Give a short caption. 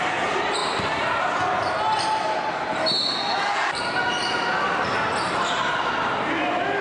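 Gymnasium game sound: a basketball being dribbled on a hardwood floor under a steady din of spectators' voices, echoing in a large hall.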